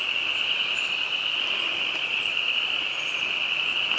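Steady high-pitched chorus of calling animals, with a sharp click near the end.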